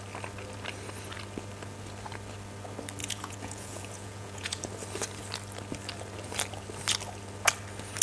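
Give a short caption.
Close-up chewing and biting of steamed chicken momos and chow mein noodles, with frequent sharp wet mouth clicks and smacks. A steady low hum runs underneath.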